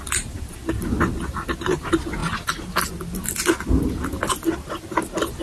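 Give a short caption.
Close-miked chewing of crispy fried dynamite lumpia (chili peppers rolled in spring-roll wrapper).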